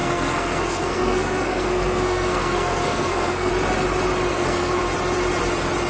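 Fiat 640 tractor's four-cylinder diesel engine running steadily under load while pulling a mounted plough through the soil.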